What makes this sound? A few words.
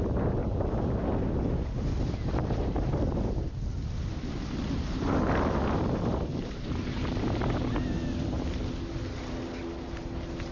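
wind noise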